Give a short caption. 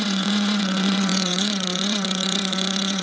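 O.S. 21VF-R ABC nitro glow engine of a model boat with a tuned pipe, starting up.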